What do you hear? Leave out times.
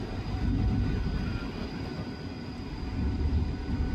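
Alsthom 4304 diesel-electric locomotive running as it slowly approaches and draws into the station.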